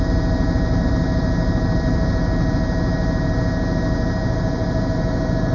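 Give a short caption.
Steady machine hum with several held tones, picked up on an open live-broadcast microphone.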